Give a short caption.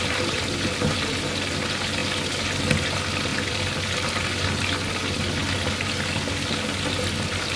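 Whole tilapia frying in hot oil in a pan: a steady sizzle, with a few small pops.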